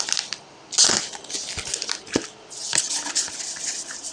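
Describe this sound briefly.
Stack of baseball trading cards being thumbed through in the hand, each card slid off the front of the stack: soft swishes and light clicks of card on card.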